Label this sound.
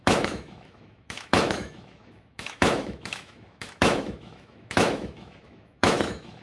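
rifle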